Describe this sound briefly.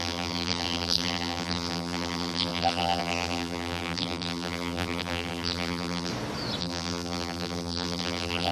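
Several birds chirping and singing in the trees, quick calls overlapping one another without a break, over a steady low hum.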